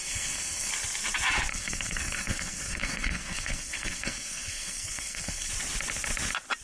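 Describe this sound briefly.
Mountain bike riding down a forest trail.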